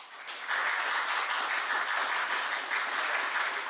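Audience applauding. The clapping swells about a second in, then slowly dies down toward the end.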